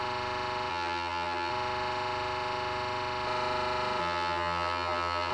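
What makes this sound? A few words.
hydraulic press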